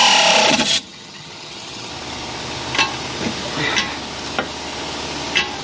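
Pneumatic wrench on an air hose whining at a steady high pitch, the pitch dropping as it slows on a nut, then cutting off about a second in. A few light metallic clicks and knocks of hand tools follow.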